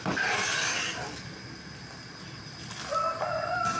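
A sharp knock followed by about a second of scraping, then a rooster starts crowing about three seconds in, a steady, slightly falling call held for a couple of seconds.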